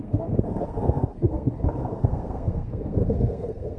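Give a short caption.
Muffled underwater sound from a camera submerged inside a hinaki eel net: a dense run of irregular knocks and thumps over a low rumble, as eels move about and bump the net and the camera.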